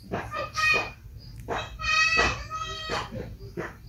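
Two high-pitched animal calls: a short one about a second in and a longer one around two seconds in.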